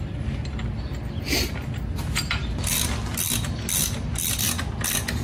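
Ratchet wrench clicking in short back-and-forth strokes, about two a second, starting about a second in. These are bolts on the supercharger mounting bracket being run down tight.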